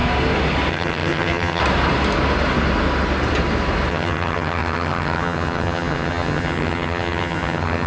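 Kumamoto City Tram car 101, a retro-style streetcar, pulling away along the track. Its running noise is steady and fades slowly as it draws away.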